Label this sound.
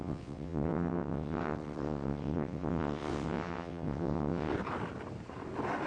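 wind noise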